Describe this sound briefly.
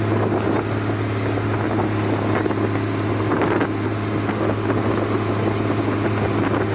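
Engine of a motorised outrigger fishing boat running steadily underway, a constant low drone, with wind and rushing water mixed in.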